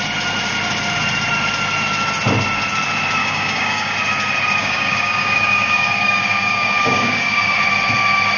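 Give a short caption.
Electric food processor running steadily, whipping cream with cold milk and sugar, with a high motor whine.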